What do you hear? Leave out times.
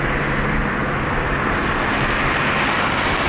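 Outdoor traffic noise.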